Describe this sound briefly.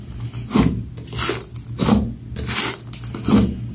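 Thick, doughy slime being kneaded, pressed and stretched by hand: a run of irregular sticky crackles and small pops, with tearing sounds as the slime pulls apart.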